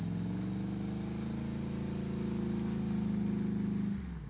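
Off-road 4x4 SUV engine revving hard under load as the vehicle climbs a steep muddy track. The revs are held high and creep up slightly, then drop away quickly about four seconds in.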